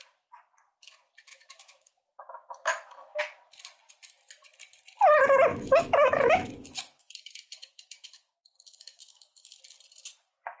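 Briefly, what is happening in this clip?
Small clicks, taps and scrapes of screws and plastic air-cleaner parts being handled and loosened by hand, scattered throughout.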